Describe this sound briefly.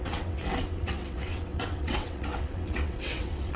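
Chicken frying in a pan.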